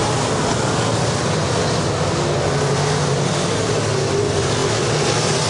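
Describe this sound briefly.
Engines of several dirt-track super stock race cars running hard together at racing speed: a loud, continuous drone whose pitch wavers as the cars circle the oval.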